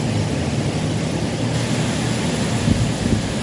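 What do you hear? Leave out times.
A steady low rumble.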